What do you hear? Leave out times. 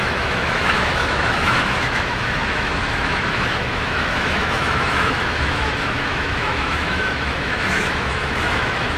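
A long train of loaded coal hopper wagons rolling steadily past: a continuous rumble of wheels on rail, with light wheel clatter.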